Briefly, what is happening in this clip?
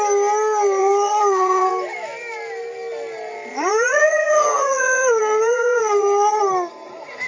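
A pack of wolves howling in chorus from a recording, several overlapping howls at different pitches.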